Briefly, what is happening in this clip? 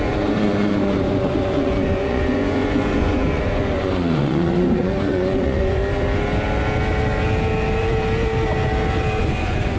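Yamaha Phazer snowmobile's two-stroke twin engine running at speed. Its pitch holds steady.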